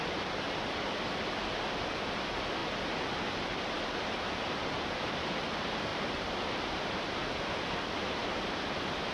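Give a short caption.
Cascading waterfall pouring over rocks, a steady, unbroken rush of falling water.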